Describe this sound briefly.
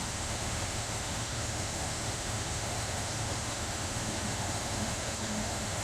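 24 by 16 heavy-duty hammer mill running steadily as shotgun shells are fed into it, a constant mechanical noise with a strong high hiss.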